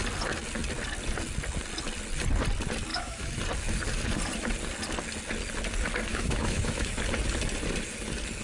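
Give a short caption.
Bicycle ridden over a rough trail: rattling and knocking over a steady rushing noise.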